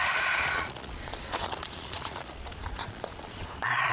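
Paper and plastic wrapping rustling and crinkling as a takeaway rice packet wrapped in brown paper is unfolded by hand, with a louder rustle near the start followed by small scattered crackles.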